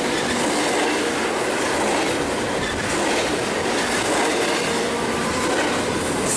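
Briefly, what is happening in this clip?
Double-stack intermodal freight train passing close by.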